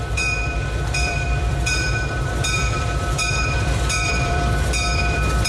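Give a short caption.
A train approaching, its low rumble growing steadily louder.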